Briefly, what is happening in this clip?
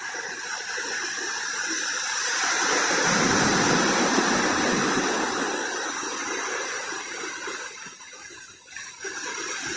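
Ocean surf: small waves breaking and washing up the shallow beach, swelling and fading in slow surges.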